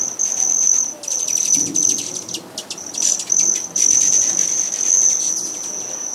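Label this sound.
insect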